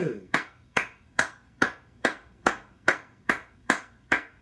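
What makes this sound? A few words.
clapping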